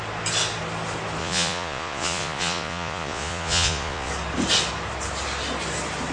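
Pairs of metal sai flipped and swung through the air, making a series of short soft swishes, with bare feet shuffling on foam mats. A steady low hum lies under it.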